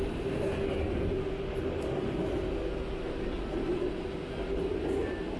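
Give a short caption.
Shanghai Metro train running at speed, heard from inside the carriage: a steady rumble with a hum.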